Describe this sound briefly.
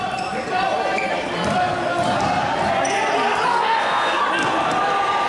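A basketball bouncing repeatedly on a gym floor during play, under the voices of players and spectators calling out.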